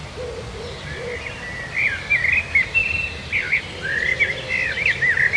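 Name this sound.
songbird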